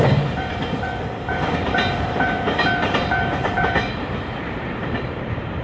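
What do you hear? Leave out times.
Container flatcars of a freight train rolling past.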